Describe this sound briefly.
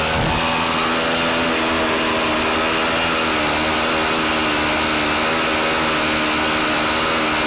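Old Homelite hedge trimmer two-stroke engine converted to run on compressed air, running fast and loud with a steady buzz.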